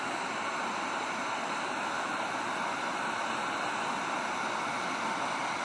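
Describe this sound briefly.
Electric heat gun running with a steady rush of blown air, heating HDPE plastic and a filler stick for a plastic weld.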